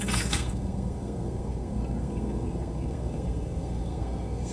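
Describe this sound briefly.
A bunch of keys jangling and clinking in a few short clusters as it is handled and set down on a wooden dresser top.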